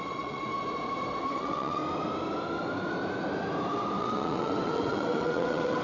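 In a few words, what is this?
metro train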